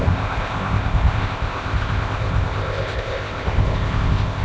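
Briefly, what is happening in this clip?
Diesel engines of forestry forwarders running. First a Rottne Blondin forwarder idles steadily. After a brief dip, a more uneven stretch follows.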